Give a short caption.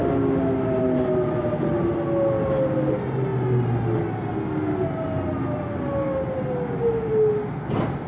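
Kintetsu Ikoma Line electric train braking into a station: its traction motor whine, several tones together, falls steadily in pitch as it slows and fades out.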